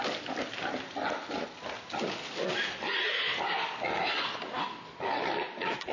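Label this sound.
pig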